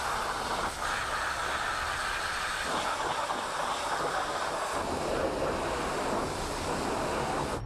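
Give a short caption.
High-pressure washer jet spraying water over a motorcycle, a loud steady hiss whose tone shifts as the spray moves across the bike.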